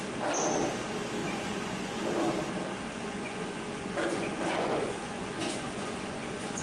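Bowling-alley machinery: a steady low rolling rumble, with two heavy clunks, one about half a second in and another about four and a half seconds in, typical of the ball return and pinsetter working between shots.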